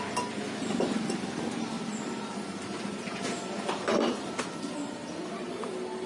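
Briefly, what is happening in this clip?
Metal clinks and knocks from hands and tools on the blade and arbor of a homemade table saw, some ringing briefly.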